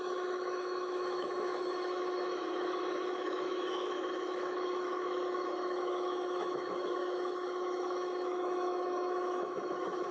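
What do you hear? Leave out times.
Electric stand mixer running steadily, its motor giving a constant whine as the twin beaters work flour into cookie dough.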